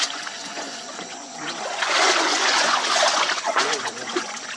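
Water splashing and trickling as a woven basket of small fish is worked in canal water, with dense splashing starting about one and a half seconds in.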